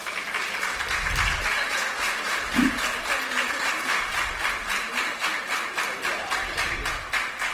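Audience applauding steadily, with a brief pitched sound about two and a half seconds in.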